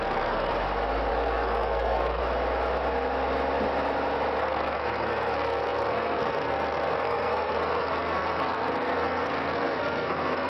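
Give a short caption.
Garbage truck's diesel engine running as the truck drives, a steady loud rumble with engine hum over road noise.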